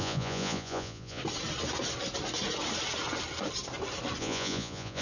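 Plastic wrapping crinkling and rustling, with small scrapes and clicks, as a large plastic-wrapped toy ship is worked out of its styrofoam packing tray.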